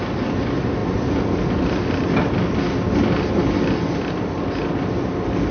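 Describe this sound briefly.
Inside a 113 series electric train running on the line: a steady low rumble of wheels and motors.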